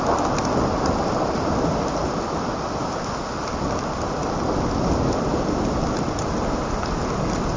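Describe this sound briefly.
Thunderstorm: thunder rumbling under steady rain.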